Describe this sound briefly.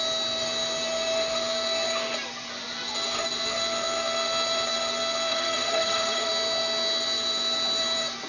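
Flexible-shaft rotary tool running with its engraving bit grinding into a glass bottle: a steady high-pitched whine.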